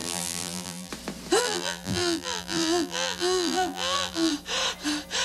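A woman gasping for breath after a dunking in water: rough, breathy gasps at first, then a quick run of short voiced gasps, about three a second.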